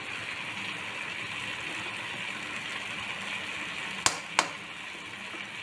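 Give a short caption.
Paneer, onions and tomatoes sizzling steadily in coconut oil in a wok, with a few sharp clicks of a metal spoon against the pan.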